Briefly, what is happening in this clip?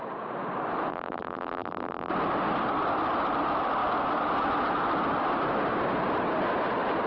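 Hurricane wind.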